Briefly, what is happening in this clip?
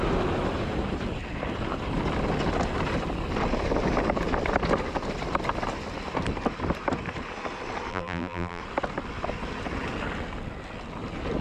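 Wind buffeting the microphone on a mountain bike riding down a dirt trail, mixed with tyre noise and scattered clicks and knocks from the bike.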